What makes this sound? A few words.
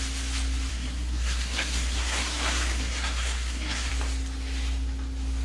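clothing rustle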